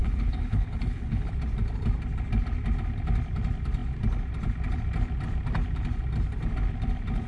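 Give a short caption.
Yamaha outboard motor idling steadily.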